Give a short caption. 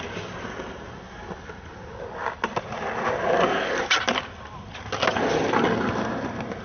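Skateboard on concrete: wheels rolling with sharp clacks of the board hitting the ground.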